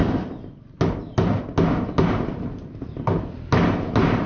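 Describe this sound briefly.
Hammer blows driving nails while fixing zinc roofing sheets.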